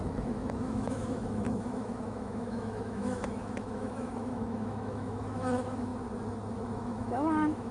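Steady hum of a large honeybee colony in an open hive, thousands of bees buzzing at once. A brief rising whine comes near the end.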